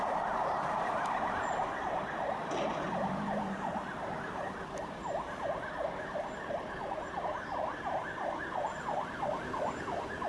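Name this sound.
police siren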